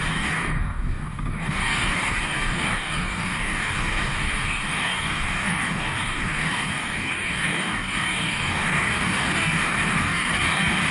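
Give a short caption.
Wind rushing over the microphone of a bike-mounted GoPro Hero 2, mixed with the tyre noise of a Specialized Camber mountain bike rolling fast downhill on a tarmac lane.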